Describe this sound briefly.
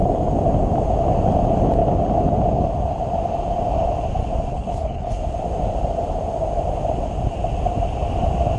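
Wind from a paraglider's flight buffeting the camera microphone.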